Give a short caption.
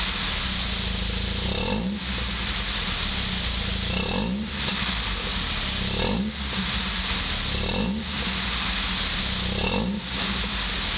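VW Golf engine heard through a Bastuck stainless cat-back full exhaust with twin round tips, revved with the car standing still.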